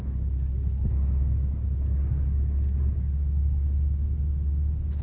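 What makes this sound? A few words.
rumble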